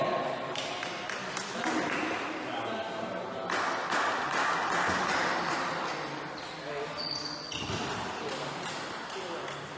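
Table tennis ball clicking: a few sharp knocks in the first two seconds, then the quick knocks of bat and table during a rally, over background voices.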